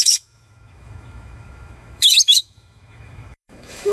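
A small parrot giving two short, shrill high-pitched calls, about two seconds apart.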